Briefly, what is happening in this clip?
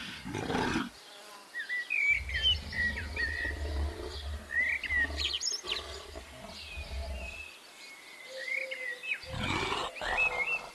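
Brown bears calling at close range.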